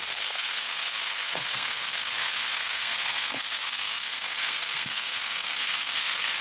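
Canned diced tomatoes sizzling as they are poured into a hot cast iron skillet of corn, the sizzle swelling as the liquid hits the pan and then holding steady. A few light clicks of a spatula against the pan.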